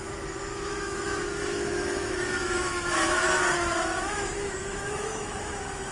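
Eachine EB185 racing quadcopter's motors and propellers whining in flight, the pitch wavering up and down with throttle changes. It grows louder and is loudest about three to three and a half seconds in, then eases off.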